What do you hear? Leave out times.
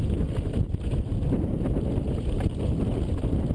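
Wind buffeting the action camera's microphone while a mountain bike rolls fast down a gravel trail, with tyre noise on loose gravel and a few brief knocks and rattles from the bike over bumps.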